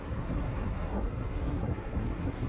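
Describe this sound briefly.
Road traffic at a busy intersection.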